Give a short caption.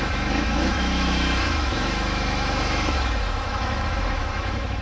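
Polaris Scrambler XP 1000 ATV's twin-cylinder engine revving up and easing off repeatedly as the quad is driven through shallow water and mud.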